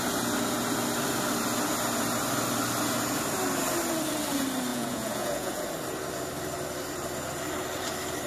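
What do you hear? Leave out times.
Heavy diesel engines of a Sumitomo hydraulic excavator and a New Holland 8060 combine harvester running steadily.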